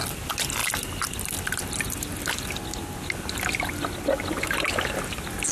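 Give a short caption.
Muddy water in a small mud hole sloshing, with short irregular splashes and squelches as fish stir at the surface.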